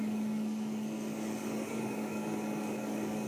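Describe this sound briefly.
CNC vibrating-knife cutting machine running while it cuts multilayer sound insulation cotton: a loud, steady hum.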